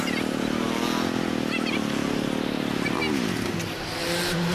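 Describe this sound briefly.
Street traffic with motorcycle and car engines running and changing pitch.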